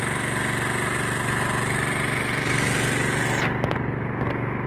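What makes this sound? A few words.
sprayer engine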